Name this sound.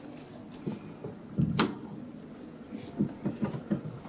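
footsteps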